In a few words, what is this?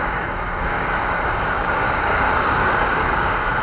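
wind noise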